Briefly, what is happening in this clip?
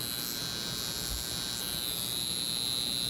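High-frequency skin-treatment wand with a glass electrode, running with a steady high-pitched electrical buzz. It is held on a freshly micropigmented eyebrow to help stop the bleeding and aid healing.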